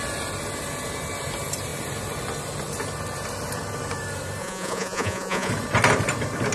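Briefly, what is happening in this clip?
Komatsu crawler excavator's diesel engine running steadily under load with a steady whine.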